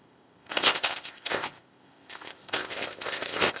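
Clear plastic bag crinkling as it is handled and unfolded, in two stretches of irregular rustling.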